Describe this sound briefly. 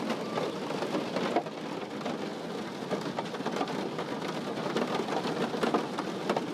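Large hail striking the airliner's fuselage and windows, heard from inside the cabin: a dense, continuous clatter of countless small impacts.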